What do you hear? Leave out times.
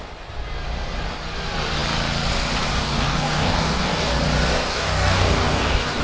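Yakta YXR zero-turn mower's engine running as the mower is driven around, the engine note changing as it manoeuvres.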